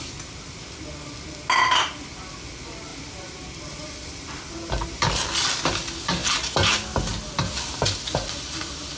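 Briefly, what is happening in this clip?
Prawns sizzling in a stainless-steel wok with no oil.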